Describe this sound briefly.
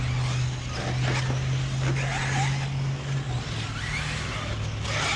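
Electric 1/8-scale RC truggies and buggies (Tekno ET48 2.0 and EB48 2.0) lapping a dirt track: brushless motors whining up and down in pitch with the throttle, with a few sharp knocks along the way.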